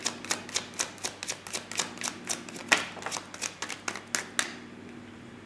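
A deck of tarot cards being shuffled by hand: a quick run of papery clicks, about four or five a second, that stops about four and a half seconds in.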